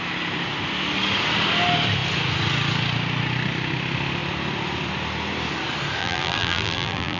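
Large coach bus's diesel engine running at low speed while the bus manoeuvres, growing louder about one and a half seconds in and easing back slightly toward the end.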